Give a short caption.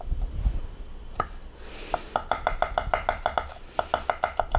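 Kitchen knife mincing fresh garlic on a wooden cutting board: three fast, even runs of rapid knife strikes with a ringing tone under them.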